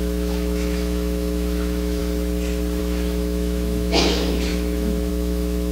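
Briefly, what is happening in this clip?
Steady electrical mains hum, with a few faint clicks and knocks over it.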